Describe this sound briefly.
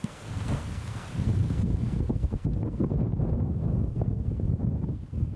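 Wind buffeting the microphone.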